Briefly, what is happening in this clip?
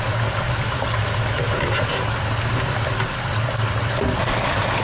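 Battered potato slices deep-frying in oil at 175 °C in a fryer basket: steady bubbling and sizzling over a low hum.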